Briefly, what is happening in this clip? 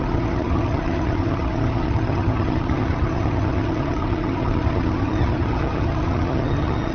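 Heavy diesel engine running steadily at a constant speed.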